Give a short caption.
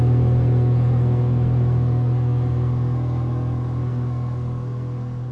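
Mercury outboard motor running steadily at speed, a constant low hum over the rush of the boat's wake.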